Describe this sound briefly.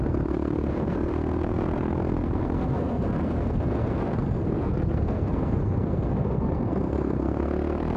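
Honda Tornado 250's single-cylinder four-stroke engine, fitted with an aftermarket exhaust, heard from on board while riding.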